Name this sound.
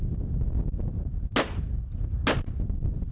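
shotgun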